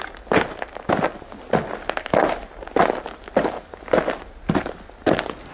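Footsteps walking at an even pace, a little under two steps a second.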